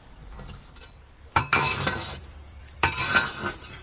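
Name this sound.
spoon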